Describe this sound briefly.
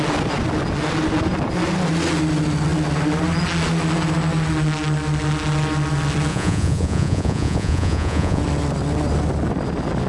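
Quadcopter's electric motors and propellers buzzing in flight.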